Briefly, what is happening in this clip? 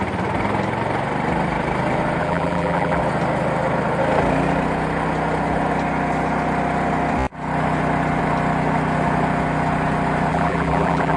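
Engine-driven KD 500 WG mini rice mill running steadily with a regular low pulse.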